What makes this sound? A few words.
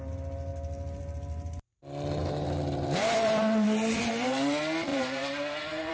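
motorcycle engine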